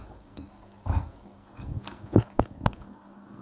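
Castor CX342 front-loading washing machine in its 70 °C main wash: a faint steady hum, with a few sharp clicks and knocks about two and a half seconds in as the drum turns the sudsy load.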